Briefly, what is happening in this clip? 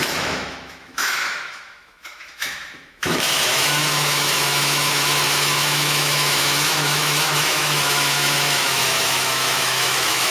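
CRRC GW26i 26cc water-cooled two-stroke gas engine of an RC boat on its first start: a few short cranking bursts.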